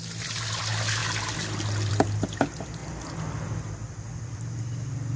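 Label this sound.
pouring water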